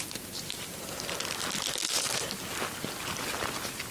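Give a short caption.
A foil Yu-Gi-Oh booster pack wrapper being torn open and crinkled, with irregular crackles, rustles and sharp clicks as the pack and its cards are handled.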